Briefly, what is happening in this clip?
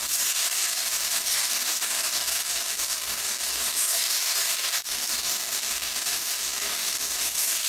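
Moong dal vada batter deep-frying in oil at medium-high heat in a frying pan.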